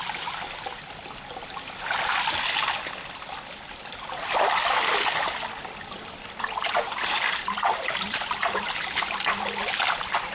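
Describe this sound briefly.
Small rocky forest stream trickling, with repeated bursts of splashing from hands and feet working in the shallow water.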